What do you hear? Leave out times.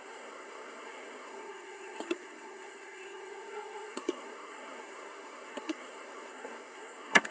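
Computer mouse clicks picking points on screen.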